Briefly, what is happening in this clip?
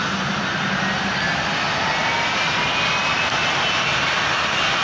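Airbus A320-214's CFM56 jet engines on landing: a loud whine that falls in pitch as the airliner passes close.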